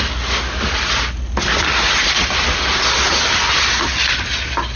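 Nylon and mesh fabric of a Graco Pack 'n Play newborn bassinet rustling as it is handled and lifted, louder from about one and a half seconds in, with a few light clicks near the end.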